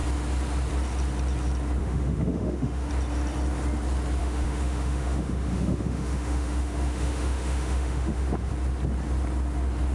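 Tour boat's engine running at a steady low drone while under way, with wind on the microphone and water washing past. A brief knock near the end.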